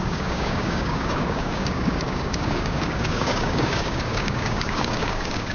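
Loud, steady rush of flowing river water, with wind rumbling on the microphone and a few faint splashy ticks.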